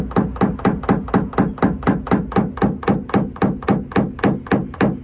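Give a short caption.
Paintless dent repair tap-down: a small plastic-headed PDR hammer strikes a tap-down punch held against the car's quarter panel.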